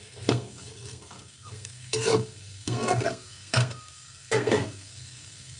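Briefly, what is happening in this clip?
Carrots, beans and peas frying in hot oil in a metal kadai, sizzling steadily.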